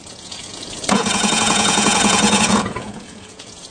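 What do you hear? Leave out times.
Yamaha FT9.9 four-stroke outboard on electric start cranking over in about eight short bursts, each begun with a sharp clack, struggling to catch on a cold start. The hard start is put down to a faulty automatic choke, which the owner finds is getting no voltage to its electrothermal valve.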